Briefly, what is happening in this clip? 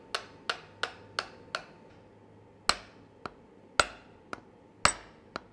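Forged steel ball-peen hammer head being driven down onto its wooden handle at the anvil.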